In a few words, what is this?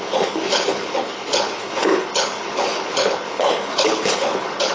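ticking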